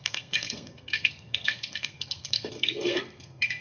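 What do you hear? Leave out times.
Metal spatula scraping and tapping around a steel wok as cooking oil heats in it, with a light crackling sizzle, many quick clicks and scrapes throughout.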